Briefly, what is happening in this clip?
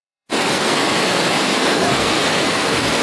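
Large cascading waterfall pouring over a broad rock face.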